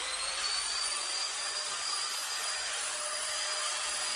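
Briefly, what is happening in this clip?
Stanley compact trimmer router switched on, its motor rising quickly to a steady high whine.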